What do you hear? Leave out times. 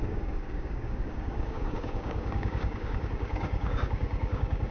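Royal Enfield single-cylinder motorcycle engines running steadily at cruising speed, with the fast low thud of the firing pulses under wind rushing past the bike-mounted camera.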